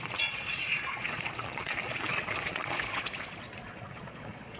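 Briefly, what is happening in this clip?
Mustard fish curry bubbling hard in a kadai: a dense crackling, sizzling hiss.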